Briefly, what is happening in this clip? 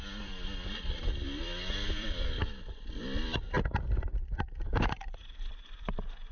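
Husqvarna TE 250i two-stroke enduro engine revving up and down as the bike is ridden, with pitch rising and falling repeatedly.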